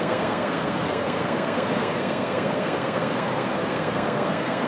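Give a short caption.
Floodwater rushing steadily across a road: a loud, constant noise of fast-moving water.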